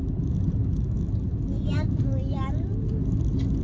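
Steady low rumble of a car's road and engine noise heard from inside the cabin. A high voice calls out briefly twice, about halfway through.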